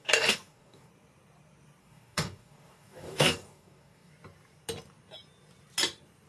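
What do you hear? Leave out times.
Cookware clattering: a cooking spoon knocking against nonstick pots and stainless steel lids, with about a dozen sharp, scattered clinks over a steady low hum.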